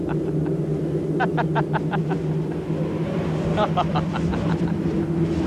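A man laughing in bursts of rapid ha-ha pulses, three times, over a steady low droning hum.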